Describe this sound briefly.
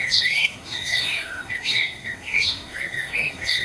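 Small garden songbirds chirping and twittering in quick, repeated short notes.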